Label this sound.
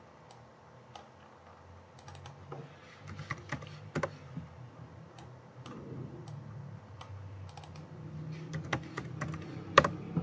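computer keyboard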